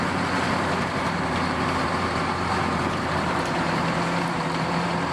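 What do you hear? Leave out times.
Engine of a tracked self-propelled howitzer running with a steady low drone.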